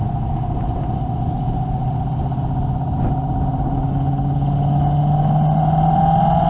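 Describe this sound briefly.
Ford Mustang engine running steadily while the car cruises, with road noise underneath.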